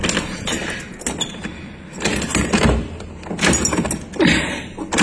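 Keys jangling in a doorknob lock, with irregular clicks and knocks as the knobbed door is handled and opened.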